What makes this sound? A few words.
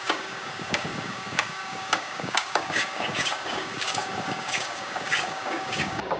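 hand plane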